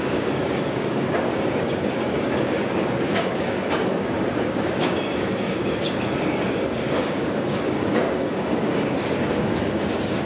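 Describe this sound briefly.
Intermodal freight train's container wagons rolling steadily past, wheels clacking over the rail joints.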